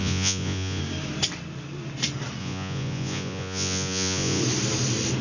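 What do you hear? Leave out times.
A vehicle engine running steadily in the background.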